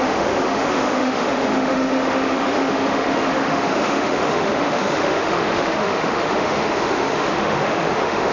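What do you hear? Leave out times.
New York City Subway R-32 cars running past a station platform: a steady, loud rumble and clatter of steel wheels on rail, with a few brief faint squeals.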